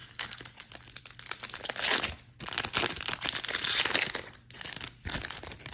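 Foil trading-card pack wrapper being crinkled and torn open, a dense run of crackling and tearing with a longer loud stretch about halfway through.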